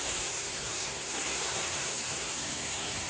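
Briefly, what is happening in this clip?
Pressure washer spraying a steady hiss of plain water onto vinyl siding, rinsing off dust, with the machine running underneath.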